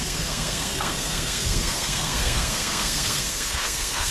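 Saddle-tank steam locomotive 75008 hissing steam steadily.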